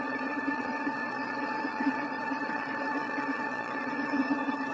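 Steady electrical hum, with several faint steady whine tones above it.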